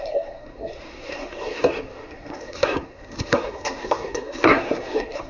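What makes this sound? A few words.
knife chopping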